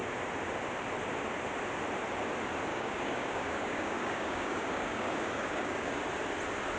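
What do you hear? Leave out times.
Steady, unbroken rush of water from a waterfall.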